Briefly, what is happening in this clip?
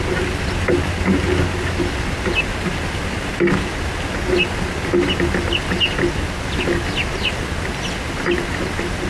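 House sparrows giving short, scattered chirps, with light taps of birds landing and hopping on the wooden fence rail close by.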